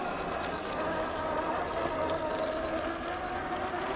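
Electric whine of an RC rock crawler's Hobbywing Fusion SE 1800kv brushless motor and gear drivetrain as it crawls over rocks. The whine is steady and wavers slightly in pitch.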